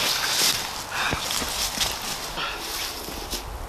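Footsteps and rustling on snow-dusted dry leaf litter, with several sharp crunches.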